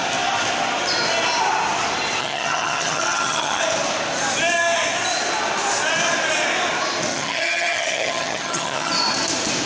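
Dodgeballs bouncing and hitting the floor of a large gym, with players shouting calls across the court.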